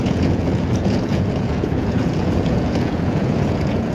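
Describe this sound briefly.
City street ambience: a steady hum of traffic.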